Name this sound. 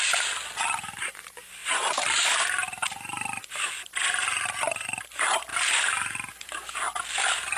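lion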